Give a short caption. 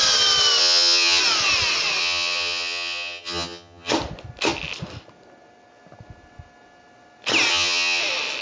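Bosch Profactor GSB18V-1330C cordless drill driving a long auger bit down through a stack of wooden boards. Its motor whine sinks slowly in pitch under the load.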